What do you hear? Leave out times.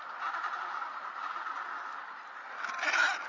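Penguins calling: a steady din of calls.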